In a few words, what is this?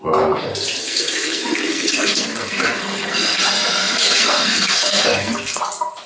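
water tap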